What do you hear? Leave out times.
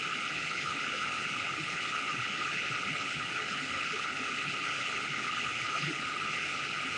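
Steady, quiet background hiss.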